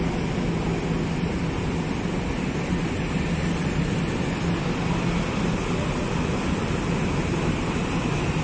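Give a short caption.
Diesel engines of large coaches running at idle, a steady low hum with traffic-like noise.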